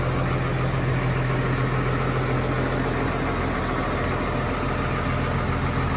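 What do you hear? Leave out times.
New Holland T7.200 tractor's six-cylinder diesel engine idling steadily with a low, even hum.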